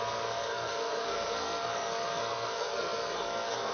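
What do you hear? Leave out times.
Electric motor running steadily with a rush of air, as from paint-shop air equipment; a constant whirr and hiss with fixed tones through it that does not change.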